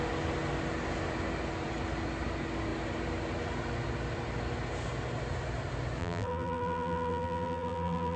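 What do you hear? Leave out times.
Claas Jaguar 880 self-propelled forage harvester running at working speed while chopping maize for silage: a loud, steady machine drone with several steady whines from the spinning chopper drum and blower.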